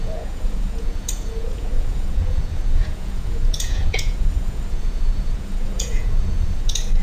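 Computer mouse clicking: about seven separate sharp clicks, some in quick pairs, over a low steady hum.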